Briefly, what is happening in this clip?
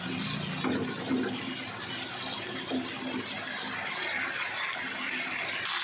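Potatoes and bori (lentil dumplings) sizzling as they are stir-fried in spiced oil in a pan, with a wooden spatula scraping and knocking now and then.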